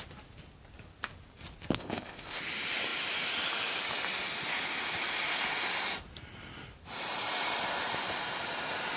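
Air hissing steadily into a vinyl inflatable kangaroo as it is inflated, in two long stretches with a break of about a second between them. Light handling clicks and crinkles of the vinyl come first.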